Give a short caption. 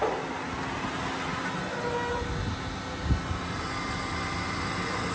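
A CNC machine running.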